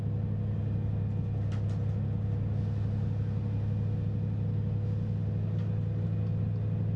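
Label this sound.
bus engine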